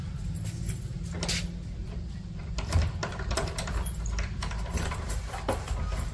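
Keys jangling and a lock rattling as a wooden door is being unlocked, a string of irregular clicks and metallic knocks that stops abruptly near the end.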